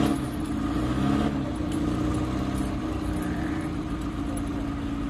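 An engine running steadily at idle, a continuous hum, with faint voices in the background.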